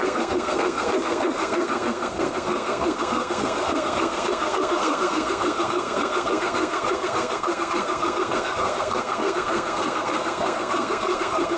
Sound effects > Objects / House appliances
TOONSwsh-Blue Snowball Microphone Twirling Swishes, Medium Slow Nicholas Judy TDC
Medium slow twirling swishes.
slow, twirl, Blue-Snowball, medium, Blue-brand, swish